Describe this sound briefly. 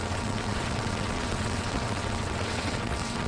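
Multirotor drone's motors and propellers whining steadily, picked up by its onboard camera, over a rushing hiss.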